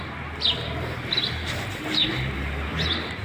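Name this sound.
bird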